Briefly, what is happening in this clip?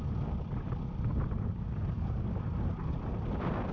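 Yamaha WR250R's single-cylinder four-stroke engine running under way, heard from the bike itself, heavily mixed with wind buffeting on the microphone. The sound is a steady, dense low rumble throughout.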